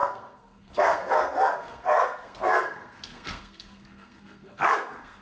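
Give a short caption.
Bouvier des Flandres barking repeatedly in clusters of two or three.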